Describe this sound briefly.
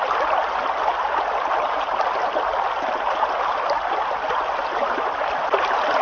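Small spring-fed stream running over rocks and through a stone-lined channel: a steady rush of water.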